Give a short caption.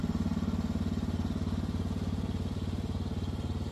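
Woodland Mills HM130MAX sawmill's gasoline engine idling steadily.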